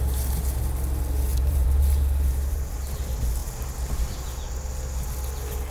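Steady low background rumble that fades about halfway through, with a faint high-pitched whine in the middle seconds.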